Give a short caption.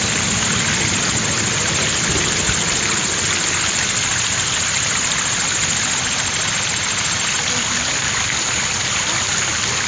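Outdoor creekside ambience: an even hiss of gently running creek water under a steady, high-pitched insect trill.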